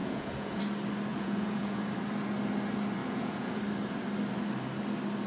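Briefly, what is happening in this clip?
Steady machine hum with a low tone from a powered-on Haas Mini Mill CNC vertical mill.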